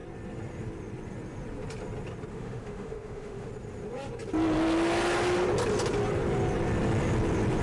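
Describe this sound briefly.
Nissan GT-R R35's twin-turbo V6 through an Armytrix exhaust.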